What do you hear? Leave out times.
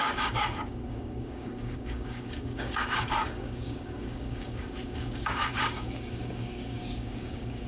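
Kitchen clatter: dishes and utensils knocking and clinking in four short flurries of rapid strokes, over a steady low hum.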